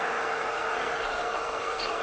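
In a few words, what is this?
birds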